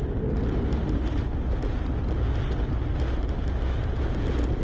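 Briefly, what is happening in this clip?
Steady, loud wind rumble buffeting a GoPro Hero5 Black's microphone as a road bike is ridden at around 26 to 31 mph.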